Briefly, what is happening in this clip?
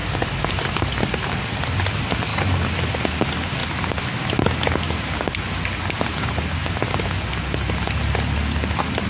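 Steady drizzle falling on wet ground and foliage, with many individual drops ticking sharply throughout, over a low steady rumble.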